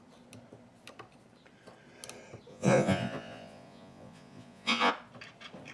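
Small metal clicks and clinks as the parts of a Frankford Arsenal M-Press coaxial reloading press and hand tools are handled, with two louder metallic clanks about two and a half and four and a half seconds in.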